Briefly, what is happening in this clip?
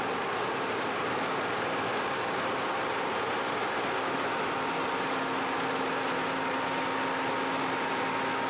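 Combine harvester running steadily under load, a continuous mechanical drone with a faint held whine.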